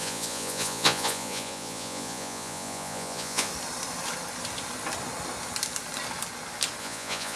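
Food sizzling quietly in a frying pan, with scattered clicks and taps of a utensil against the pan and a short cluster of them just after eight seconds.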